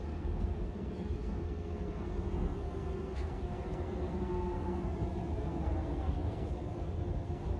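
Docklands Light Railway train heard from inside the carriage: a steady low rumble with a faint electric motor whine above it as the train pulls into a station.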